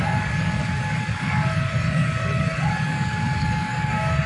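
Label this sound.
train horn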